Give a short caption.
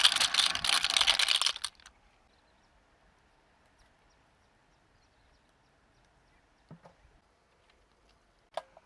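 Leaves scrubbed hard against the outside of a soot-blackened clay pot, in two rough, scratchy bouts.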